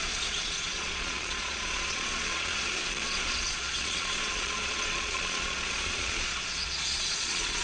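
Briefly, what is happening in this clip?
Go-kart engines running on an indoor track heard from on board, the pitch rising and falling as the throttle opens and closes through the corners.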